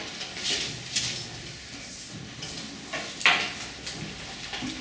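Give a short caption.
Scattered rustling and handling noises of paper cards being sorted in someone's hands.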